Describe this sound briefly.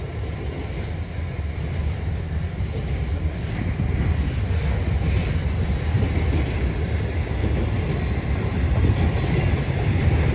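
Two Aurizon diesel-electric freight locomotives approach and pass.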